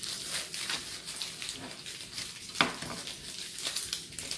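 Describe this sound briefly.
Plastic wrapper and netting on a whole raw turkey crinkling and tearing as they are cut open with a knife and peeled off, in irregular crackles. Two sharp knocks stand out in the later part.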